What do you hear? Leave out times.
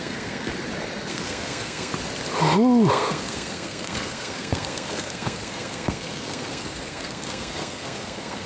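Steady rustle of footsteps walking through dry leaf litter on a woodland trail, with a few faint ticks and snaps.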